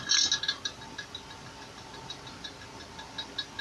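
Magnetic stirrer switched on under a glass jar of water: the spinning stir bar clatters against the glass bottom about a third of a second in, then keeps up faint, irregular ticking.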